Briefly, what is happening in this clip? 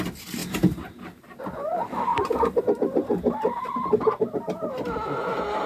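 Chickens clucking and calling.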